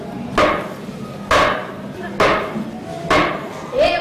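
Loud, hard percussive knocks, four evenly spaced strikes about once a second, each with a brief ringing tail.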